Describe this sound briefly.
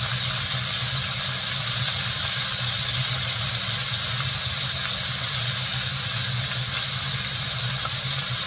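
Chicken livers deep-frying in hot oil in a Dutch oven: a steady sizzling hiss, with a steady low hum underneath.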